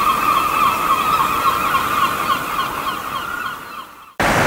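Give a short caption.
A flock of gulls calling, many overlapping cries at once.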